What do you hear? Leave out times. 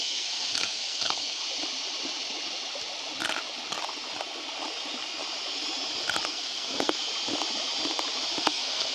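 Small rocky stream running over stones, a steady rushing, with a few short sharp clicks on top of it.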